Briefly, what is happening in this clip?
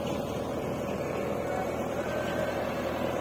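Diesel engines of a John Deere tractor pulling a trailer loaded with soil and a JCB 3DX backhoe loader, running steadily.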